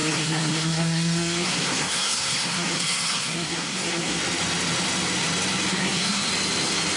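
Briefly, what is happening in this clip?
Cordless drill whirring as it drives a go-kart's drivetrain (torque converter belt, chain and sprockets), spinning the large rear tires up to speed. A few clicks come first.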